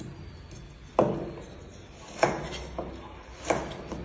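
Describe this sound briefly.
Chef's knife cutting carrot on a plastic cutting board.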